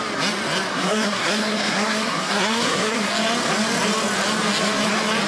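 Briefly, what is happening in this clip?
Several kids' mini motocross bikes running together at a starting gate, their riders blipping the throttles so that the engine notes rise and fall over one another without a break. This is the revving held at the line while waiting for the gate to drop.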